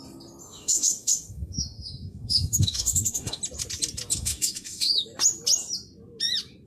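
Caged kolibri ninja, a sunbird, singing in its 'ngobra' manner: bursts of high, sharp chirps and quick trills, with a dense rapid run in the middle.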